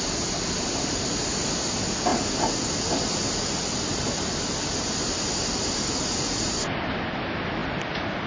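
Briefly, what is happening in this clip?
Rushing water of the Iguazu River's rapids above the falls, a steady, even noise.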